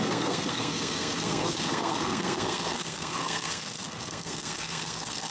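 Steady hiss of water spraying from a garden hose into an inflatable kiddie pool.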